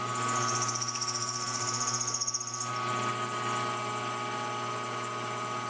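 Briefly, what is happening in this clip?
Milling machine cutting along the side of a metal connecting rod with a disc-shaped cutter. The spindle and cut make a steady whine, and a high-pitched tone breaks off briefly several times.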